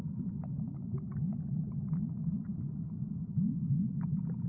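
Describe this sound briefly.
Underwater ambience over a coral reef: a dense low rumble full of short upward-sliding chirps, with scattered sharp clicks throughout.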